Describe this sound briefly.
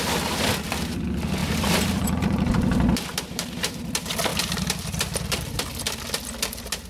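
Ice cubes clattering as a bag of ice is poured into a plastic cooler.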